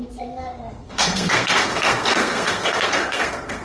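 A group of people clapping, starting about a second in, running for a few seconds and fading near the end; children's voices are heard briefly before it.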